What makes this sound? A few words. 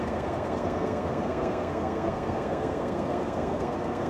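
car road noise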